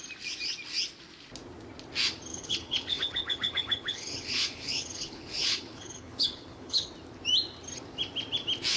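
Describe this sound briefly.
Wild birds singing and calling.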